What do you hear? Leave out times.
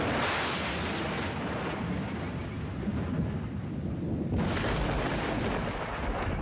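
Thunderstorm: thunder breaks in suddenly and loudly and keeps rolling.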